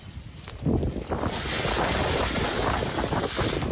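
Strong wind buffeting the microphone: a loud gust comes in about a second in, with a low rumble and hiss that carries on.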